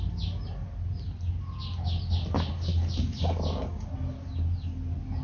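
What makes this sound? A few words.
bird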